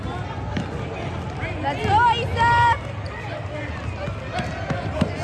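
Basketball game in a gym: a ball bouncing and occasional sharp knocks over a steady hum of crowd noise, with two loud shouts from spectators about two seconds in, the second a held call.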